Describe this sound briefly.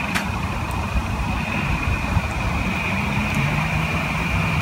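GolfSkateCaddy electric golf scooter driving on wet asphalt: a faint steady high whine from its electric drive over a low hum.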